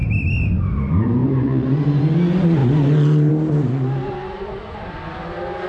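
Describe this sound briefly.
Rally cars at speed on a tarmac special stage, engines revving hard with the pitch climbing and dropping again and again through gear changes, cars passing one after another, with tyre squeal in the corners.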